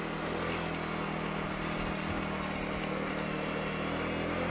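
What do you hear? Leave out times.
Small moped-type motorcycle engine running as the bike rides along, heard from the rider's seat. Its steady note dips and picks back up several times.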